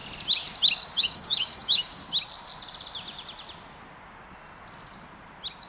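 A small songbird singing: a fast run of high, down-slurred notes lasting about two seconds, a softer run after it, and another loud run starting near the end, over a steady background hiss.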